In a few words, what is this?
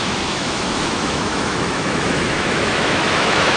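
ocean waves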